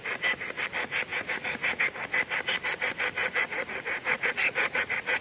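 Spirit box radio sweeping through stations: static chopped into short, even bursts, about six or seven a second.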